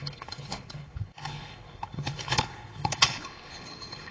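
Irregular metallic clicks and clinks of spanners and a small electric motor's casing being handled as the rotor is fitted back into the stator, with two louder knocks about two and a half and three seconds in.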